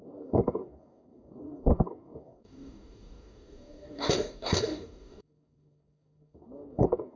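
Airsoft guns firing single shots: five sharp snaps, each preceded by a short whir, with the two loudest close together in the middle.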